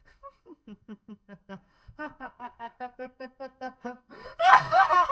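A voice actor's mocking in-character laugh: quick, evenly spaced chuckles, about five a second, growing louder and higher. About four and a half seconds in it breaks into a loud, shrill cackle.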